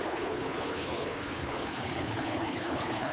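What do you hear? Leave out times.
A pack of dirt crate late model race cars racing together, their crate V8 engines running hard in a steady, loud, dense drone that holds an even level throughout.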